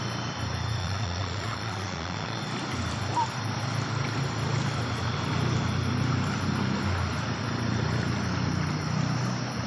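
Night ambience on a rocky riverbank: a steady rush of noise with a high, evenly pulsing trill of night insects, and a low rumble of wind on the microphone that swells and fades.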